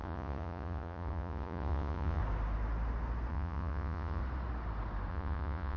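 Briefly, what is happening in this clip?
Car driving on a main road.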